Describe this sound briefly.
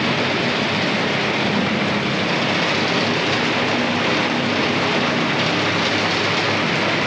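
Potato chip processing line running: conveyors and other factory machinery making a steady, loud mechanical noise with a low hum underneath.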